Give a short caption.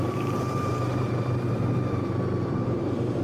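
Ski-Doo snowmobile engine running steadily under way, its whine drifting gently up and down in pitch with the throttle.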